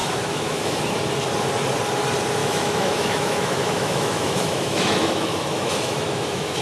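Train noise: a steady rumble with a constant droning hum, and a short clank about five seconds in.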